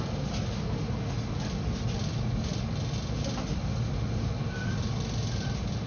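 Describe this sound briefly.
Steady low rumble heard from inside a passenger train coach as it rolls along, with a few faint clicks.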